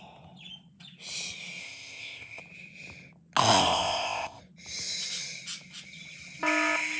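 A person making exaggerated snoring sounds: a long wheezy in-breath, a loud out-breath about three and a half seconds in, then another wheezy in-breath. Near the end a repeating beeping tone starts.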